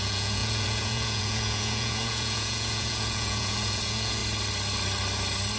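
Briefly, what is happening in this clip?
Petrol cut-off saw running at full revs as its abrasive disc grinds through a steel railway rail, a steady engine drone under a harsh high grinding hiss.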